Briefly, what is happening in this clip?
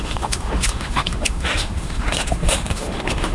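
Close-miked eating sounds: rapid, irregular wet clicks and smacks from sticky, sauce-coated braised meat being peeled apart and eaten.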